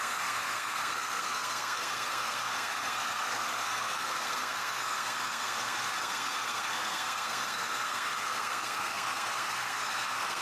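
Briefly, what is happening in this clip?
Handheld Conair hair dryer running on its high setting: a steady rush of air with a faint, even motor whine.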